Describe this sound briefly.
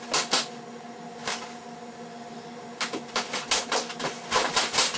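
A long irregular series of sharp knocks and smacks, coming in quick runs with short pauses between them, over a faint steady hum.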